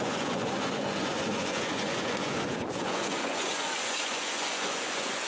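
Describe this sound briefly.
London Underground 1962 Stock train running slowly past along the platform, its wheels clattering over the rail joints.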